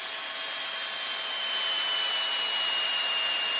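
Steady hiss of a Cessna 172's cockpit in cruise descent, engine throttled back to about 1,500 RPM, heard through the cockpit audio feed with hardly any low rumble. A faint high whine slides slightly lower throughout, with a soft click at the start and another near the end.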